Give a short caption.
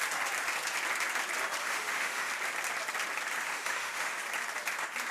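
Audience applauding: dense, steady clapping from a full room.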